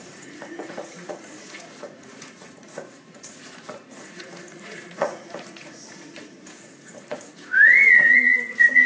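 Hands squishing and mixing a meatball mixture in a metal bowl, with faint soft clicks. About seven and a half seconds in, a person starts whistling a few notes, a thin tune that rises and then steps slowly down in pitch.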